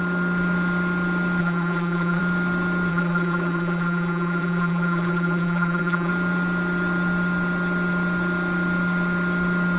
This is the biggest dump of Belgium. Here, a big pump is catching gas in the garbages.